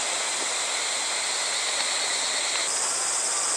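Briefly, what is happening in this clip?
Steady chorus of insects shrilling, a high held drone made of several even tones.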